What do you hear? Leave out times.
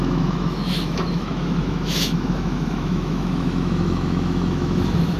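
JCB 3DX backhoe loader's diesel engine running steadily under load as the backhoe arm digs soil, with a few short knocks.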